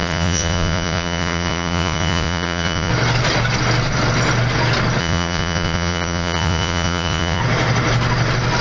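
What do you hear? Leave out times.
Tractor and John Deere round baler running steadily, a low drone heard from inside the cab.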